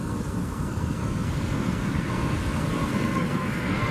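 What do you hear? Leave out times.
Boeing 777F's GE90 jet engines at takeoff thrust, the noise building as the freighter rolls and lifts off, mixed with the hiss of heavy rain.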